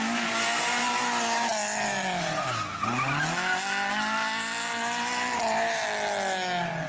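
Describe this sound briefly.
Slalom rally car driven hard through a cone course.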